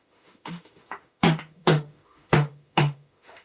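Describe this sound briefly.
Small hammer striking lumps of stone lime (quicklime) on a board, crushing them into small pieces.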